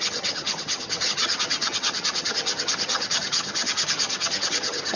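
A half-inch Lunar Blender dry brush scrubbing on a painted surface in rapid, even, scratchy strokes. The brush is nearly dry, its wet paint wiped off, so the bristles rasp over the surface as it is dry brushed.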